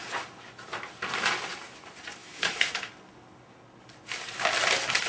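Sheets of paper rustling and crinkling as they are handled, in several short bursts with a quiet pause about two and a half seconds in.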